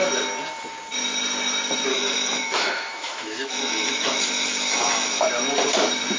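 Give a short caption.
A cable car's electric departure signal bell ringing in three stretches.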